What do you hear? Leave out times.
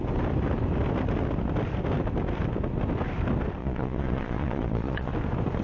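Steady wind buffeting the microphone, with tyre and road rumble from a Kaabo Wolf King GT electric scooter riding over asphalt.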